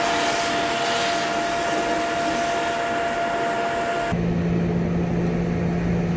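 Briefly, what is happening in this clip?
Steady machine-like hiss with a constant whine.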